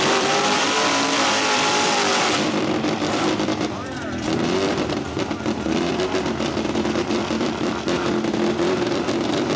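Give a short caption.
Pickup truck's engine revving in quick blips.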